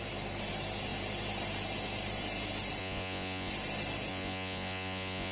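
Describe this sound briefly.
Indesit front-loading washing machines running mid-cycle.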